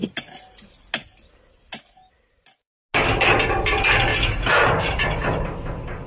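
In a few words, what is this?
hoe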